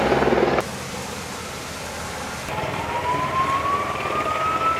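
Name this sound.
helicopter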